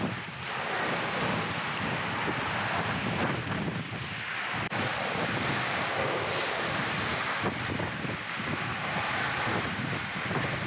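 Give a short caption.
Water rushing and churning along the hull and in the wake of a Leopard 45 cruising catamaran moving through rough, breaking seas, with wind buffeting the microphone throughout.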